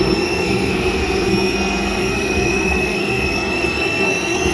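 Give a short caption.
Twin electric ducted fans of a Mibo A-10 model jet running on a first engine test.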